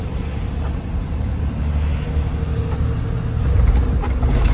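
Box truck running down a city street, heard from the cab: a steady low rumble of engine and road noise that grows louder about three and a half seconds in.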